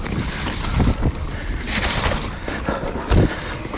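Wind buffeting the microphone and tyres rolling over a dirt trail as a full-suspension mountain bike is ridden downhill, with frequent knocks and rattles from the bike over bumps. A heavier low thump comes a little over three seconds in.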